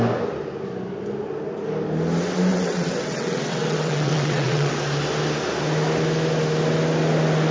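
Forklift's LPG engine running and revving, with a forklift sweeper brush scraping across the concrete floor from about two seconds in, a steady loud hiss as its bristles push cardboard and litter along.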